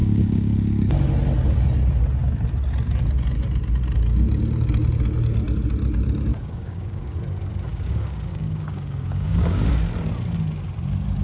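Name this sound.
car engine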